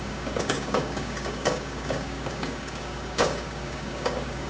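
Screwdriver prying at the cut rivets of a voltage stabilizer's sheet-metal case: a series of irregular sharp clicks, the loudest about three and a half seconds in.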